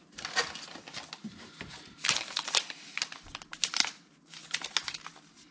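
Crinkling of product packaging being handled, in irregular crackles that are busiest in the middle and thin out towards the end.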